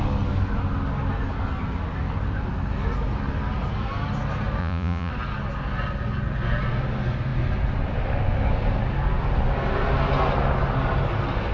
Silverstone Circuit, Towcester, UK - british motorcycle grand prix 2021 ... moto grand prix ...
moto grand prix qualifying two ... wellington straight ... dpa 4060s to Zoom H5 ...
England, United Kingdom